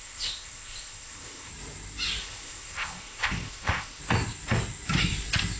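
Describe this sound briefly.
A hand brushing and pushing cassava leaves around in a large mortar, a few soft rustles.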